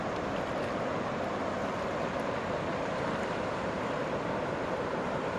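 A swollen river rushing through rapids with a steady, even noise of fast water. The river is running high and hard after heavy rain, covering its rocks.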